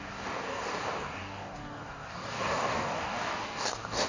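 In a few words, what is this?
waves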